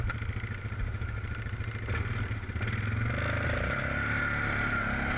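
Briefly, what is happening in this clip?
Yamaha sport ATV's engine running under way, revving up and easing off as it is ridden.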